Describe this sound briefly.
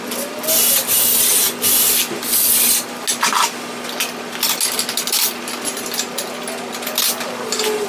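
Metal work on a bare LS V8 engine block hanging from an engine crane.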